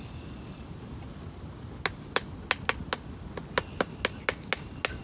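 Sharp wooden knocks of a knife working a small stick, about a dozen over three and a half seconds, starting about one and a half seconds in.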